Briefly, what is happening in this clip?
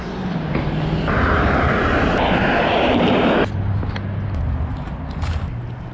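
Outdoor ambience with motor-vehicle noise.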